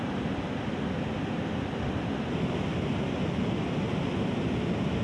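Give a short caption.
Fast mountain river rushing over rocky rapids: a steady, unbroken sound of white water.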